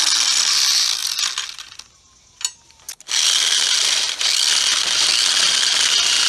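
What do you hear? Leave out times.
Hand-held electric drill running a step drill bit into a thick steel mower blade in three long stretches of drilling, its motor pitch rising and falling under load; the bit has too little bite to cut the thick blade steel.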